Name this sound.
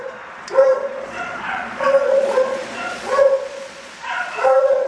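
dog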